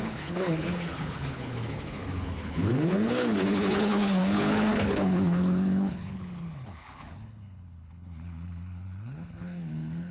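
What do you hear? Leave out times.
Rally car engines revving hard, the note climbing and dropping again and again as the cars accelerate and brake to warm their tyres and brakes.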